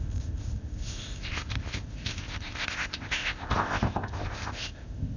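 Paper pages of a picture book being turned by hand: a run of short rustles and brushes from about half a second in until near the end.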